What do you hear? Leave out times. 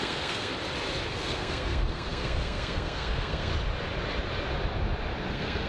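Airbus A400M Atlas's four turboprop engines, with their eight-bladed propellers, running as it flies low on approach.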